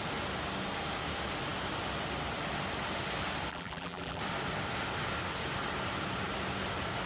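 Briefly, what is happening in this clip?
Mesh-type veneer drying machine running, a steady, even machine hum and hiss with no change in pitch or pace.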